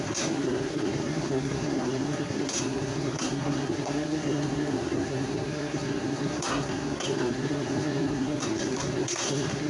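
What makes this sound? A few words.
cookware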